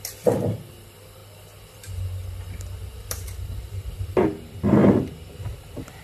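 Kitchen handling sounds: a few short knocks and clatters as a seasoning canister is shaken over a bowl of meat and set down on the counter. A low hum comes in about one and a half seconds in.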